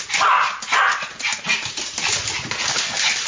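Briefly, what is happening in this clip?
Excited Pomeranian panting and scrabbling with dense rapid clicks as it spins around its playpen.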